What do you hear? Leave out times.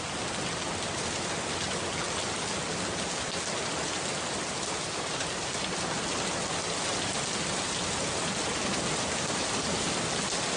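Steady rainfall, an even hiss with a few sharper drop ticks here and there.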